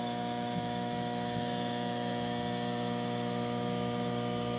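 Steady mains hum from a linear (transformer-fed) bench power supply as it is loaded up to nearly 20 amps: a buzz of several steady tones, growing a little louder through the few seconds.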